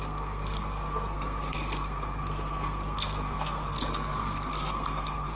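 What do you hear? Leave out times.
Close-miked chewing of mouthfuls of rice and pork dinakdakan eaten by hand, with scattered wet clicks and smacks of the mouth. A steady low hum runs underneath.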